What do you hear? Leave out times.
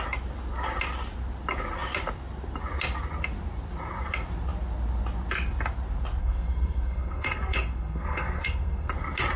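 Gears of a 1990 Kawasaki ZZR1100's opened six-speed gearbox being turned and rocked by hand, giving irregular light metallic clicks and ticks as gears and dogs knock together. The box is being checked for play, with worn gear dogs or a bent selector fork suspected.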